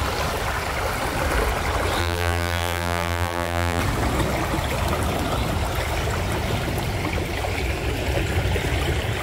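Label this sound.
river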